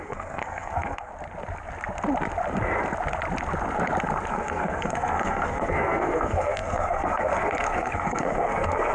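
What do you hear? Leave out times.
Muffled sloshing and gurgling of seawater heard through a camera held just under the surface while snorkelling.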